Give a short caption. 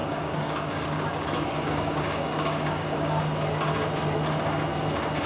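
Steady low hum with a background hiss of room noise, no voice.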